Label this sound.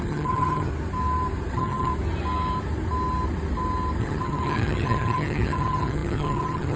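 garbage truck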